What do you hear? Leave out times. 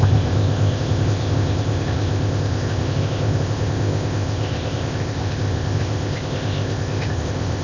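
A steady electric motor hum, low and unchanging, with a row of evenly spaced higher overtones over a faint hiss. A few light ticks come through now and then.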